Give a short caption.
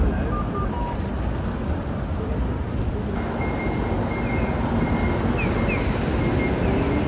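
Steady low rumbling noise of a moving vehicle.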